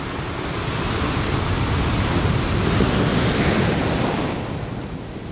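Seaside wind and surf noise, a rushing hiss that swells over a couple of seconds, is loudest a little past the middle, then fades away.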